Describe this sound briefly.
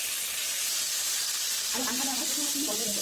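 Hilsa fish head, rubbed with salt and turmeric, sizzling as it fries in hot oil.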